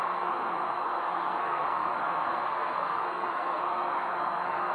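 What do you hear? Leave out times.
Mikado Logo 600SX electric RC helicopter's motor and main rotor heard from an onboard camera, holding a steady whine at flying headspeed.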